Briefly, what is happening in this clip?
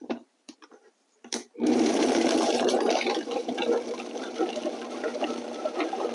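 Grapes dropping into a Vitamix blender jar in a few short knocks, a click as the lid goes on.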